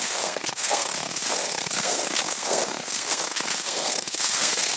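Footsteps crunching through crusted snow at a steady walking pace, a loud crackly crunch with each step.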